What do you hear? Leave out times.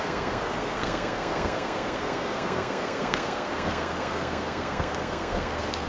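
Steady rushing of the East Branch Pemigewasset River, with a few faint clicks.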